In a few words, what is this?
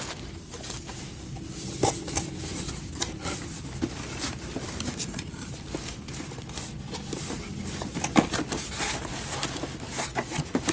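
packaging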